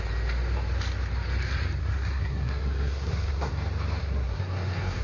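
Jeep Wrangler engine running with a low, steady drone as it crawls through mud on a trail. A few sharp knocks are heard along the way.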